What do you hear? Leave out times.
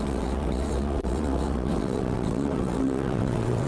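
Marker pen writing on a whiteboard: a run of short, faint strokes as words are written out.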